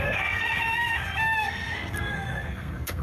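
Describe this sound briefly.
Gamefowl calling over one another: hen clucks mixed with rooster crowing.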